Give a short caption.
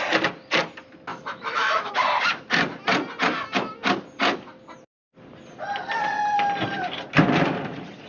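Cordless drill driving screws in several short bursts, with sharp knocks and clatter in between.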